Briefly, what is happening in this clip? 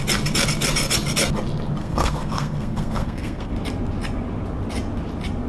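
Cleaver scraping the scales off a whole striped bass.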